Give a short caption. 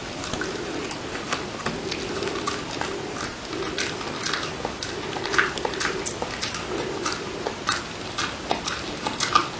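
A Kai Ken dog munching a Purina DentaLife dental chew: irregular crunching bites and clicks of teeth on the chew throughout.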